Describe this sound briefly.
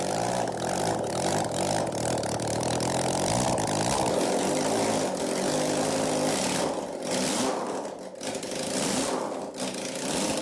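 Freshly installed four-cylinder crosskart engine running on the bench.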